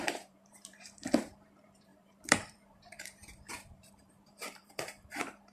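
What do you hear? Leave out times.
Hands peeling packing tape off a cardboard parcel and tearing open its flaps: irregular rustling, crinkling and sharp cardboard and tape clicks.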